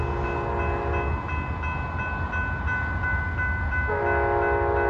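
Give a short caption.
Railroad crossing bell ringing steadily while an approaching Amtrak train's Genesis locomotive sounds its horn in the grade-crossing pattern: long, long, short, long. The last blast, the loudest, drops in pitch as the locomotives pass, and the rumble of the train going by follows.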